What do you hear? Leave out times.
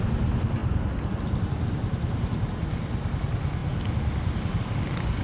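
Motor scooter engine idling steadily close by, with traffic passing on the street.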